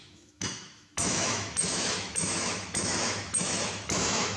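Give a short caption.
Hammer blows on a flat driver plate, knocking a new oil seal into a Massey Ferguson 135 rear axle housing, each blow ringing briefly. A few spaced taps come first.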